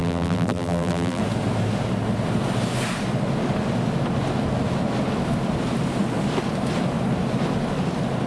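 Loud, steady roar of the violent EF-5 tornado's winds mixed with wind and rain noise, heard from inside a moving vehicle. A gust of hiss swells about two and a half seconds in, and a couple of faint ticks sound near the start.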